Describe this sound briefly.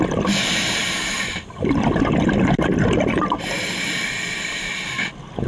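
Scuba diver breathing through a demand regulator underwater.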